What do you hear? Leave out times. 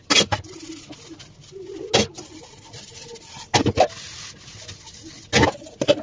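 Stainless steel utensils clanking and scraping against each other and the sink as they are washed by hand, in irregular sharp knocks.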